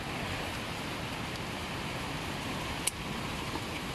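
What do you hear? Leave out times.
Steady rush of typhoon wind through the garden plants and over the microphone, with leaves rustling.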